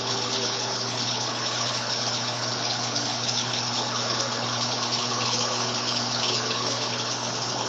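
LG microwave oven running: a steady rushing fan noise with a low electrical hum underneath.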